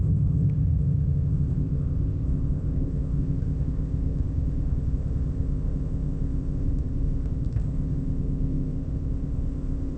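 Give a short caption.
A motorboat engine running steadily at a low pitch.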